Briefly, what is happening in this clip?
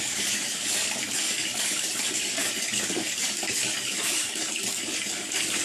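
Water pouring steadily from a wall tap into a plastic bucket, with a few light knocks.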